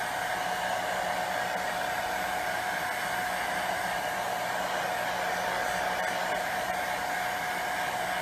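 Hand-held hair dryer running steadily: an even rush of air with a constant whine in it, blowing on a wet rabbit's fur.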